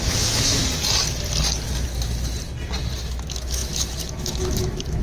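Bare hands rubbing and pressing a wet paste into a raw leg of lamb in a steel tray: soft squishing and rubbing with scattered light clicks.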